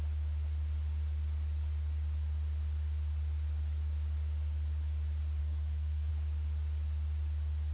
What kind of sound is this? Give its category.
Sound effects > Animals